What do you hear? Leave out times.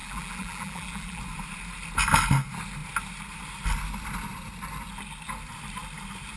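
Wind buffeting the boat-mounted microphone over the rush of water along the hull of a Vago sailing dinghy sailing fast. About ten louder bursts stand out as waves and spray slap against the bow.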